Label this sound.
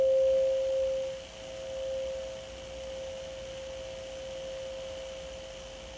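ringing instrument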